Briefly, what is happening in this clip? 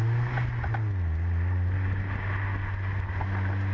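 Exhaust note of a 2005 Honda Civic Si's 2.0-litre four-cylinder through a Tanabe Medallion cat-back, heard at the tailpipe while accelerating.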